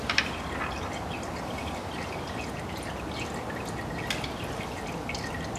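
Automatic transmission fluid trickling and dripping from the drain hole of a ZF six-speed automatic gearbox into a metal catch bowl, with scattered irregular drip ticks over a steady hiss.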